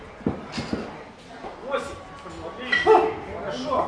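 Indistinct voices in a gym: short, broken vocal sounds, the loudest about three seconds in.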